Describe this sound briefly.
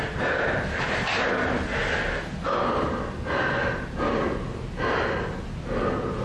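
A man's heavy, rapid breathing, panting in and out over and over as he catches his breath right after a hard set of burpees.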